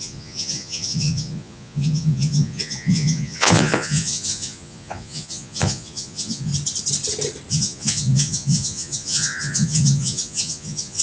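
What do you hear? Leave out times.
Curved grooming scissors snipping through a toy poodle's curly coat as its face is trimmed, in quick runs of light snips with short pauses between them.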